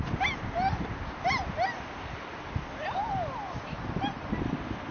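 Golden retriever puppy giving a string of short, high yips and whines, a couple a second, while jumping for a toy in excitement. A rushing noise swells near the end.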